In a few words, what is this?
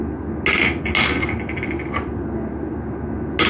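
marbles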